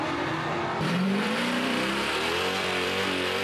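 A car engine revving hard, climbing sharply about a second in and then held at high revs with a wavering pitch, over a loud hiss.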